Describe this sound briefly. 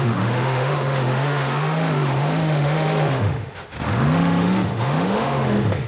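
Rock bouncer buggy's engine revving hard under load on a steep hill climb, the pitch rising and falling over and over with repeated throttle blips.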